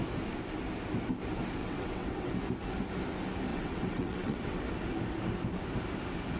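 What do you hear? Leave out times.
PHA-20 diesel locomotive running at speed: a steady engine drone under wheel-on-rail clatter and running noise, unbroken throughout.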